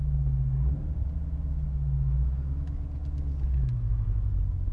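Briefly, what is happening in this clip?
Corvette C7 Stingray's 6.2-litre naturally aspirated direct-injection V8 running under way with a deep, steady drone.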